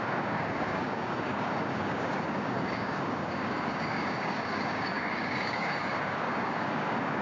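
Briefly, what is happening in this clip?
Freight train of boxcars rolling past: a steady noise of steel wheels on the rails.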